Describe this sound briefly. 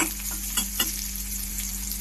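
Green capsicum frying in hot oil in a wok with a steady sizzle, a metal spatula scraping and clicking against the pan as it stirs.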